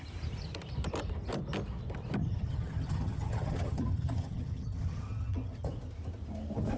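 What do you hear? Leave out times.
Domestic pigeons cooing in a wooden loft.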